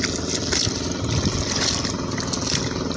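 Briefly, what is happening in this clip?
A wooden paddy leveler and hoe scraping and splashing through wet rice-field mud in short irregular strokes, over a steady engine drone in the background.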